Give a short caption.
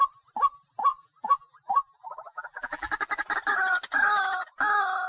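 White-breasted waterhen calling.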